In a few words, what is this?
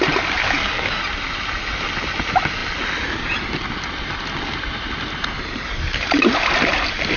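splash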